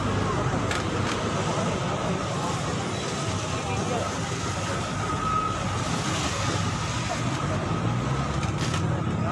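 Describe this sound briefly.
Busy street ambience: steady traffic noise with people talking in the background, and a few short sharp knocks.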